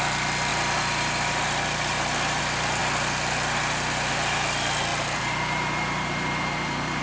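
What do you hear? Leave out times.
Wright Stander ZK stand-on mower's 40-horsepower fuel-injected engine running steadily as the mower is driven slowly, with a faint steady whine over the engine hum.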